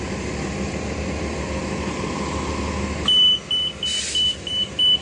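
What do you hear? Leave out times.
2012 Gillig Advantage low-floor transit bus idling steadily.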